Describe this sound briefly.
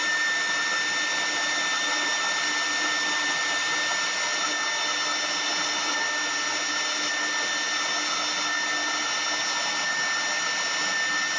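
CNC wood router's spindle running with a steady high whine, its bit carving relief into a wooden column.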